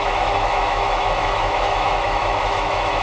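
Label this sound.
lathe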